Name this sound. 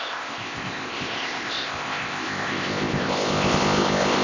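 ocean waves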